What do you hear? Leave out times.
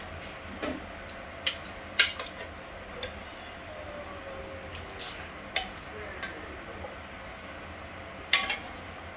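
Metal ladle and slotted spoon clinking and scraping against metal pans as seafood is scooped out of sauce: about ten irregular sharp clinks.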